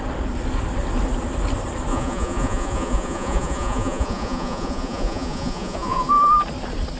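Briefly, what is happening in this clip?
Riding noise from a Santa Cruz Chameleon mountain bike recorded on a handlebar camera: steady wind buffeting on the microphone and tyre rumble.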